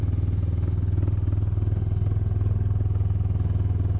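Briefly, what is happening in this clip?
Steady drone of a fishing boat's engine running at a constant pace, a low hum with no change in speed.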